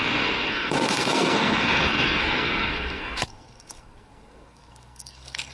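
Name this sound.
machine gun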